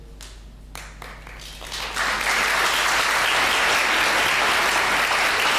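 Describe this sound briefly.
Audience applause. A few scattered claps come first.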